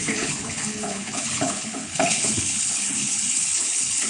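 Kitchen tap running into a stainless-steel sink, with water splashing as a small bowl is rinsed under it. The flow gets louder and brighter about two seconds in. A few light knocks of crockery against the sink come before that.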